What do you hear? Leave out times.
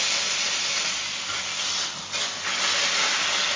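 Ribeye steak searing in hot beef tallow in a pan, its edge pressed to the pan.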